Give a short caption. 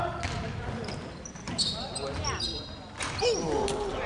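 A basketball bouncing on the wooden floor of a large gym, with repeated sharp knocks, amid players' and spectators' voices calling out through the hall.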